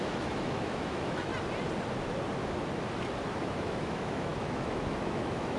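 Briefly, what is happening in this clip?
Steady wind noise buffeting the microphone outdoors.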